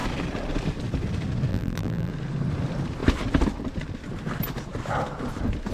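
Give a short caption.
Chromag Rootdown steel hardtail mountain bike descending a rough trail: tyres rolling over dirt and roots, with the frame and drivetrain rattling and many quick knocks from bumps.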